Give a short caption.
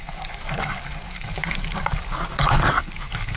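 Underwater sound of a speargun firing.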